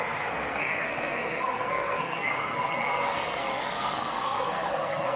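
Tropical forest ambience: a steady hiss of insects with high bird calls over it.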